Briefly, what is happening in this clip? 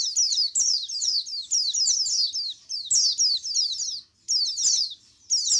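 A flock of white-eyes (pleci) chattering and singing together in a crowded cage: a dense, continuous twitter of rapid high-pitched chirps.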